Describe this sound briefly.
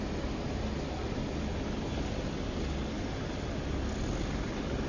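Farmtrac tractor's diesel engine running steadily while it works its front-end loader.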